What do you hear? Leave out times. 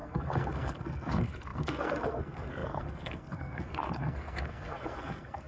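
Water lapping and splashing against the hull of a paddle board gliding across a lake, a busy run of small splashes and slaps.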